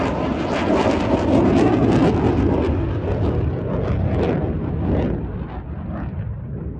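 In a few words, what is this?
fighter jet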